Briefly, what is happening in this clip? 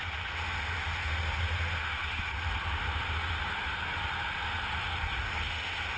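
Steady wind rushing over a helmet camera's microphone as a skydiver flies a parachute canopy down to landing, with a deep buffeting rumble under a hiss.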